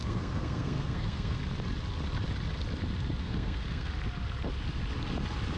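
Motorcycle riding along a wet road in heavy rain, heard through a waterproof action-camera housing: a steady, muffled rush of wind on the microphone over the engine, with rain and tyre spray.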